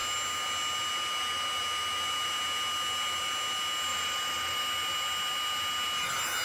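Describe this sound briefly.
Electric heat gun running steadily, shrinking the sleeves of marine-grade heat-shrink crimp connectors: a rush of blown air with a high whine on top. The whine drops out and comes back a few times.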